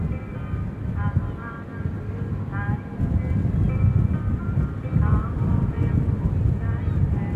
Soyamisaki, Hokkaido, Japan - The very windy north of Japan
At the north end of Hokkaido island, a very windy place and a sounding sculpture.
Hokkaidō, Japan, 7 May 2015